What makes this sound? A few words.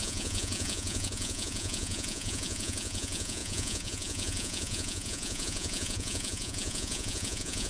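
aircraft engine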